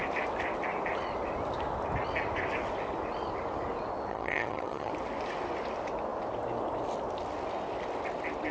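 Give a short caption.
Ducks quacking.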